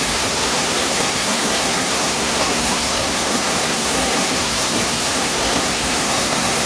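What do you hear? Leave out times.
Small forest stream running steadily over rocks in a low cascade, an even rushing of water.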